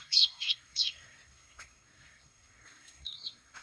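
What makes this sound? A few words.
bird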